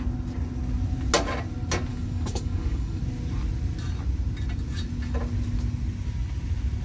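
Metal tongs clinking against hot stones three times about one to two and a half seconds in, and once more later, as the stones are handled for cooking a marmot from the inside, over a steady low rumble.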